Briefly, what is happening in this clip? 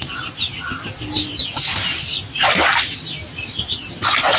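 Shallow pond water splashing and sloshing as hands work in it, in three bursts.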